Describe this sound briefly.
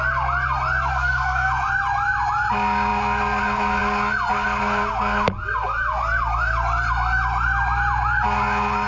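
Fire truck's siren sounding.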